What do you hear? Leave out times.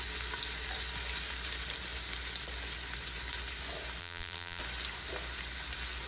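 Sliced onions sizzling in hot oil in a stainless steel pot: a steady frying hiss with scattered small pops.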